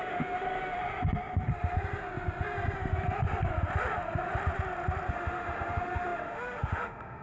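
Parrot Bebop quadcopter's motors and propellers whining steadily close to the ground, with low thumps of wind buffeting the microphone. Near the end the whine wavers and cuts off as the motors stop.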